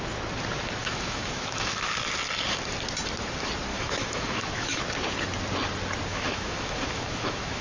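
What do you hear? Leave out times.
A person biting into and chewing a toasted sandwich of bread, peanut butter and pickles.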